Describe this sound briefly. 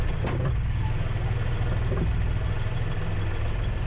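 Kubota compact tractor's diesel engine running as the tractor is driven, its level rising and falling, with occasional clanks and rattles and a faint high whine.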